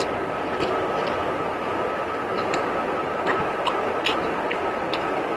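Eating sounds from a meal of rice and curry eaten by hand: sparse, irregular wet clicks of chewing and of fingers working the food, the sharpest about four seconds in. They sit over a steady background hiss with a faint high steady tone.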